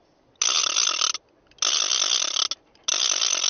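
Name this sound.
game call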